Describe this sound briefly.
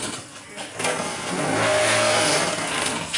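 Automatic fly ash brick making machine running through its cycle: a few clanks.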